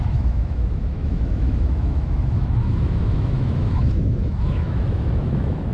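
Wind buffeting the microphone in flight, a steady deep rumble with no engine note: the paramotor's engine has run out of fuel and it is gliding.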